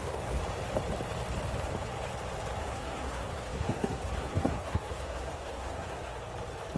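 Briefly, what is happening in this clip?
New Holland T5060 tractor's diesel engine working under load as it pulls a Kverneland 6716 round baler, growing steadily fainter as the rig moves away across the field.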